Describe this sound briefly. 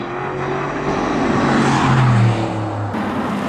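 Audi RS 6 Avant's twin-turbocharged 4.0 V8 accelerating hard and passing by, its pitch climbing and dropping through several gear changes.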